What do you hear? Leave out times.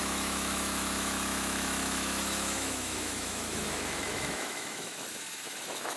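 The homemade bandsaw mill's diesel engine starts up abruptly and runs steadily with a deep, even hum.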